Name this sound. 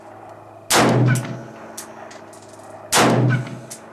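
rifle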